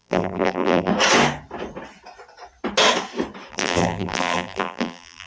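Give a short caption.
Irregular plastic clunks, knocks and clicks of handling: the battery compartment lid and 80V battery packs of a Greenworks electric mower being taken out and reseated while an unresponsive battery is checked. The mower's motor is not running.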